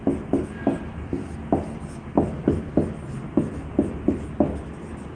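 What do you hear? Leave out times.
Writing by hand on a board: a quick run of short taps and strokes as letters are written.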